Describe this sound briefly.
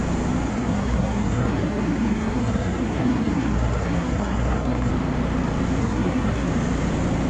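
Shelled corn pouring from a hopper-bottom bin into a running Batco belt conveyor, a steady rush of grain over the conveyor's constant drone.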